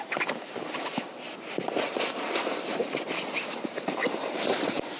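Fabric rustling with scattered light clicks and taps as a small dog is held and shifted about on a tent floor, with one sharper click about one and a half seconds in.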